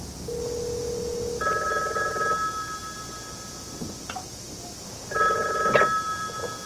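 Telephone bell ringing twice. Sharp knocks come during the second ring, which then stops abruptly.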